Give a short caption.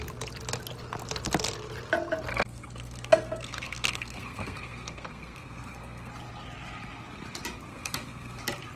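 Running and splashing water from a garden hose and a clear plastic pipe feeding a marble-run water slide. Scattered sharp, ringing clacks break through the water.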